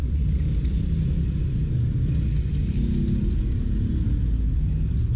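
Loud, steady low rumble of outdoor background noise, with a faint engine-like drone rising and falling about halfway through.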